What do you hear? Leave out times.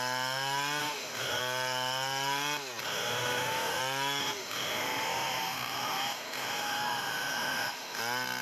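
Stihl 070 two-stroke chainsaw ripping lengthwise through a jackfruit log.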